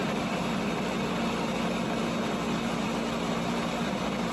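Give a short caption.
Ninja countertop blender running on high, churning a thick mix of oats, almond milk, banana and almond butter: a steady motor whine over the rush of the liquid.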